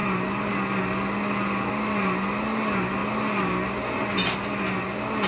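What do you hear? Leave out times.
Electric kitchen blender motor running steadily with a slightly wavering hum, blending mango pulp.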